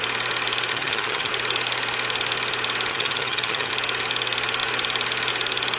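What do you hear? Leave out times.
8mm film projector running with a steady mechanical whirr and hum.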